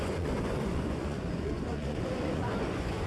Soundscapes > Nature
Beach Sounds in Mondello, Palermo, Italy. September. Recorded with a phone.
beach, field-recording, italy, mondello, nature, palermo, sea, summer, voices, water, wind